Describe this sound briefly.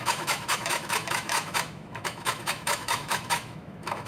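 Lemon peel being grated on a small flat stainless-steel hand grater, taking off the yellow zest and leaving the white pith. It comes as a quick, scratchy rasping in short runs of rapid strokes, about nine runs with brief pauses between them.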